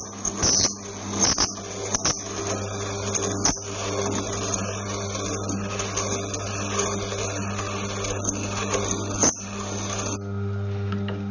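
A twist drill point being ground on the slowly turning, water-cooled stone of a Tormek grinder in a DBS-22 jig, cutting the secondary facets: a rough scraping rasp with a few sharp knocks over the grinder's steady motor hum. The grinding stops abruptly near the end, leaving the hum.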